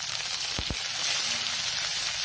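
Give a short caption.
Chopped onion sizzling in hot oil in a wok while a metal spatula stirs it.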